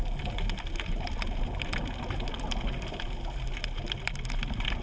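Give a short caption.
Underwater ambient noise: a steady low rumble with constant crackling clicks.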